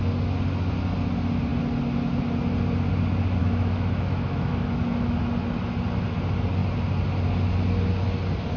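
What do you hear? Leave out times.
Train pulling into a station platform: a steady low hum that grows louder.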